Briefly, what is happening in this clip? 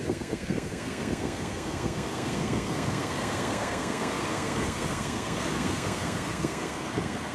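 Ocean surf breaking and washing over coastal rocks, with wind buffeting the microphone.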